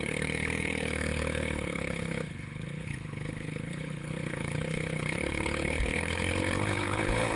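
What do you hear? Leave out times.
Dirt bike engine revving under load on a hill climb.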